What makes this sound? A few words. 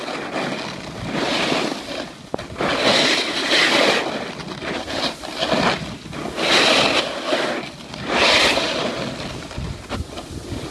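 snowboard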